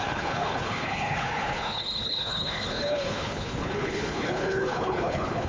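Indoor gym hubbub of players and spectators talking and calling out, with a basketball bouncing. About two seconds in, a referee's whistle blows one steady, high blast lasting just over a second.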